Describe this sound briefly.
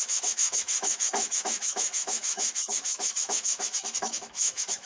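A sanding sponge rubbed by hand in quick back-and-forth strokes over the smooth painted steel inside a tool box lid, scuffing the paint so new paint will grip. The scrubbing hiss stops briefly several times.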